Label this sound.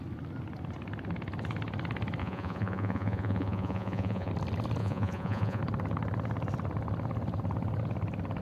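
boat engine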